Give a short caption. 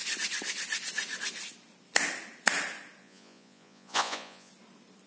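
Plastic chocolate-bar wrappers crinkling and rubbing as they are handled, first in separate short rustles.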